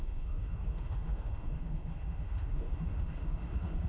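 A truck travelling at a steady speed: a continuous low rumble of engine and road noise, with no revving or gear changes.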